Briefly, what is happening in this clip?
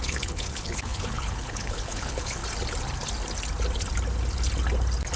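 Coolant poured faintly from a gallon jug into a spill-proof funnel, refilling a car's cooling system.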